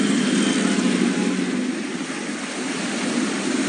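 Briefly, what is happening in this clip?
Car and scooter engines running as they push through floodwater, over a steady wash of noise from the water.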